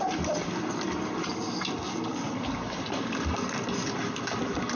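Three-week-old puppies lapping and smacking at soft mushy food in a shared dish, a busy patter of small wet clicks: their first solid food.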